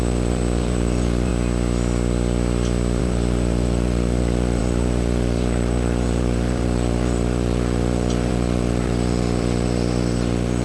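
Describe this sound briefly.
Steady electrical hum with a stack of overtones, unchanging at a constant level, with a few faint ticks late on.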